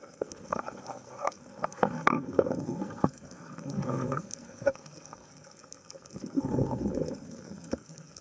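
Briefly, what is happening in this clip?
Underwater recording of a scuba diver breathing.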